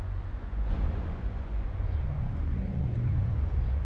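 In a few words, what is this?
ambience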